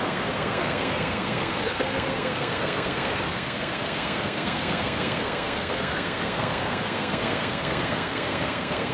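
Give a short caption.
Large river waterfall on the Narmada, a loud steady rush of falling, churning water.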